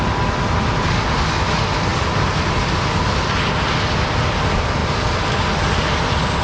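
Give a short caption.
Steady engine and machinery drone of a John Deere S680 combine harvesting soybeans and a John Deere 8310R tractor pulling a grain cart alongside, with a few faint steady tones over it. The drone eases slightly as the machines move away.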